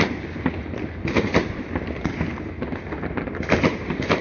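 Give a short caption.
Many fireworks going off at once across a town: a dense, continuous barrage of sharp bangs and pops over a steady crackle, with no let-up.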